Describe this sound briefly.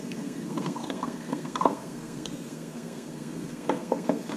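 Scattered light clicks, taps and small knocks of parts and tools being handled on a workbench, coming irregularly and sometimes in quick clusters, over a faint steady hum.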